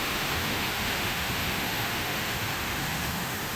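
Artificial waterfall: pumped water pouring down several falls over a rock face into a pool, a steady rushing.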